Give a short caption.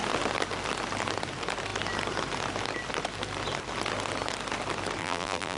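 Steady patter of rain.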